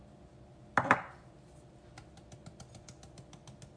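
A single knock about a second in, then rapid light taps, about six a second, as a plastic sieve resting on a glass bowl is tapped by hand to sift flour and baking powder through.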